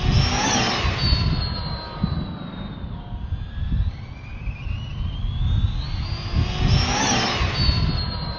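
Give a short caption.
Arrma Felony twin-motor RC car's electric motors whining as it speeds past at about quarter throttle.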